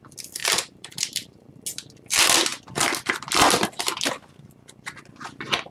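Hockey card pack wrapper being torn open and crinkled by hand, then the cards slid out: a run of short crackly rustles, the two loudest about two and three seconds in.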